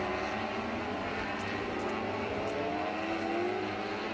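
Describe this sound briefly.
World Superbike racing motorcycles' engines running hard past on a wet track, their pitch climbing, dropping back and climbing again several times as the riders shift up through the gears.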